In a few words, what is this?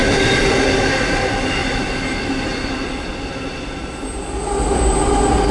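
freight train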